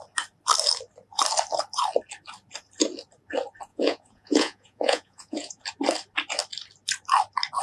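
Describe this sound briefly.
Crunching bites and chewing of crisp, unripe green mango slices.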